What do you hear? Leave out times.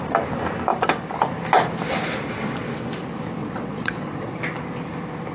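Small metal engine parts clinking and knocking as a Milwaukee-Eight's cam-drive gears are pulled off and handled.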